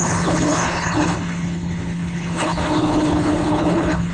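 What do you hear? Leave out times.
Hot air rework gun blowing steadily, a continuous airy hiss over a low hum, melting solder paste on a BGA stencil while reballing a phone CPU.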